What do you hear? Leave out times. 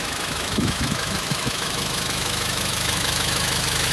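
A vehicle engine idling with a steady low hum, over a hiss of outdoor noise.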